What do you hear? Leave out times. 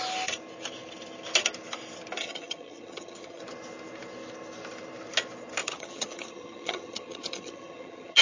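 Printer cleaning.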